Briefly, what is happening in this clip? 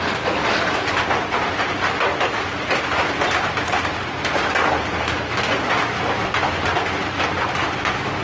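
Scattered light clicks and taps from handling a CRT TV chassis, its wiring and a small circuit board, over a steady low background sound.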